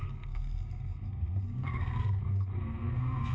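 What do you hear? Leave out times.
Drift car engine revving hard with the tyres squealing as the car slides. The squeal comes in three stretches.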